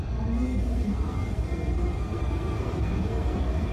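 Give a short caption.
WMATA 6000-series Metro train passing close by: a steady rumble of wheels on rail.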